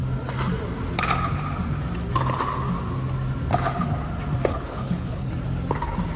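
Pickleball rally: the hard plastic ball popping off paddles and bouncing on the court, about six sharp pops at uneven intervals, each ringing briefly in the echoing air dome, over a steady low hum.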